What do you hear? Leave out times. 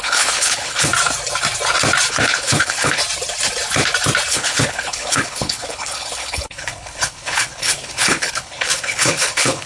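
A knife splitting and shaving thin bamboo strips by hand, making irregular scraping and sharp clicks of the blade on the bamboo.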